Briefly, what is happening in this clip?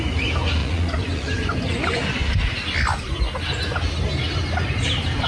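Chickens clucking quietly, a scatter of short calls.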